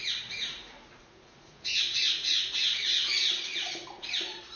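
Ringneck parakeets squawking: a rapid run of harsh, falling calls that dies down for about a second and then starts again loudly.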